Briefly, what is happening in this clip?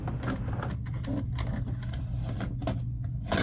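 Kodak Kodavision Series 2000 cradle being loaded with an 8mm videocassette: an eject-button click.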